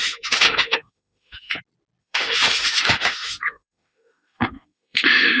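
Thin Bible pages being turned and handled close to the microphone: paper rustling in three bursts, with a short click between the second and third.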